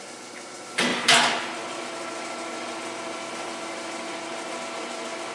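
Hobart M802 80-quart planetary mixer: two sharp clunks of the speed-shift lever about half a second in, then the mixer runs steadily in first speed with an even motor and gear hum.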